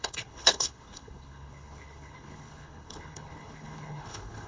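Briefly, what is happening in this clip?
Hand tools clinking and knocking against metal engine parts.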